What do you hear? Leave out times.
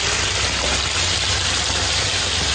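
Chicken kebab skewers deep-frying in hot oil in a cast-iron kazan.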